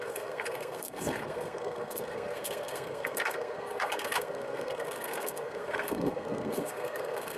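Scattered light clicks and taps of small metal latch parts being handled and fitted at the latch of an upturned VW Beetle front hood, over a steady background hum.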